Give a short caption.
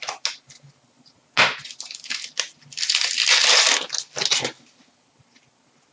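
Hockey card pack being torn open.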